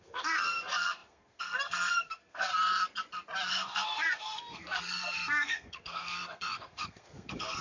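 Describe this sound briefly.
Domestic waterfowl calling: a near-continuous run of loud, repeated honking calls with short breaks between them.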